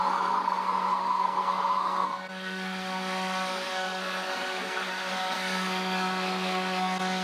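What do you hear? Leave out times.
Battery-powered cordless leaf blower running steadily: a motor whine over a rush of blown air.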